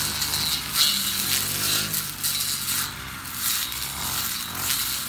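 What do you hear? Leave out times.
Honda GX50 four-stroke engine of a UMK450T brushcutter running at high revs as its two-tooth blade cuts tall grass.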